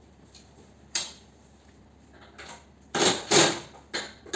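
Metal clicks and clatter from hand tools working on the sheet-metal housing of a fan coil unit: one sharp click about a second in, then a run of louder knocks and rattles in the last second and a half.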